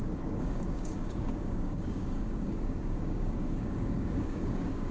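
Steady rumble of a car driving at road speed, engine and tyre noise heard from inside the cabin.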